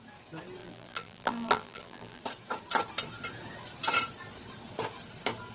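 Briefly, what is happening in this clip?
Sliced onions sizzling in hot oil in a metal pot while a metal spatula stirs them, scraping and clicking against the pot at irregular moments over the steady sizzle.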